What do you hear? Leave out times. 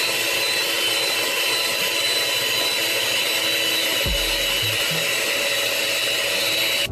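Electric hand mixer running at a steady speed, its beaters churning cake batter in a bowl.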